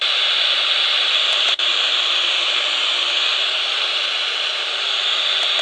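FM radio static hiss from a Midland ER50 emergency weather radio's speaker, tuned between stations during a band scan. The hiss drops out twice very briefly near the start and stops just before the end.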